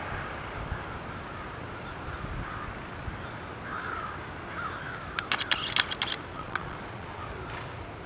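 A flock of American crows cawing, many short calls overlapping over a steady background hiss. A quick run of about eight sharp clicks a little past halfway is the loudest thing.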